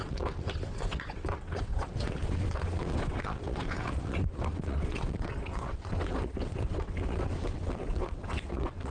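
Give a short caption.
Close-up mouth sounds of chewing saucy chicken wings: wet smacking and crunching clicks in quick succession.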